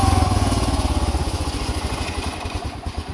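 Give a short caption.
Wheel Horse lawn tractor engine running steadily under way.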